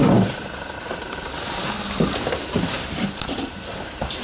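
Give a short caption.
Irregular knocks, clicks and rustling from a canister vacuum cleaner being handled while its motor is off.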